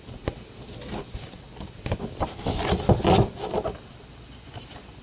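Paper rustling and handling as the pages of a magazine-style coloring book are flipped and the book is closed, with scattered light clicks and a louder stretch of rustling about three seconds in.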